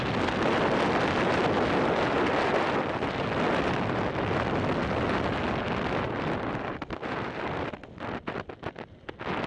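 Wind rushing over the camera's microphone during a fast descent of a ski slope, a loud steady rush that breaks into choppy gusts and drops away in the last few seconds.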